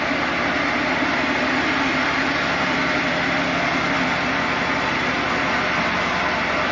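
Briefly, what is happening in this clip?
Band sawmill running steadily, a continuous machine noise that holds an even level throughout.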